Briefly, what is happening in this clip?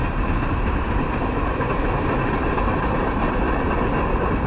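Black tank cars of an ethanol freight train rolling steadily past, their steel wheels running on the rails.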